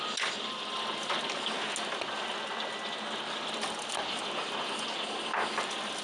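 Heavy rain hissing steadily, with hailstones banging sharply about five times, loudest about half a second in and about five and a half seconds in.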